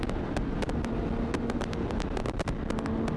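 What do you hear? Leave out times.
Kawasaki Ninja ZX-10R's inline-four engine running under way as the bike is ridden, with wind noise over the mic.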